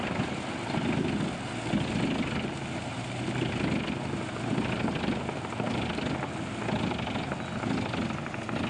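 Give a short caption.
Large crane-fed industrial wood chipper running under load as logs are fed in: a steady engine drone with irregular knocks and rattling from the wood being chipped.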